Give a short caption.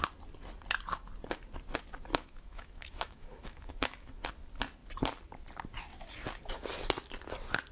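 Close-miked crunching and chewing of frozen basil-seed ice: a dense, continuous run of sharp crackling bites.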